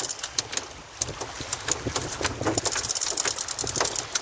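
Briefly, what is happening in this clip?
Spinning reel being wound in on a fishing rod.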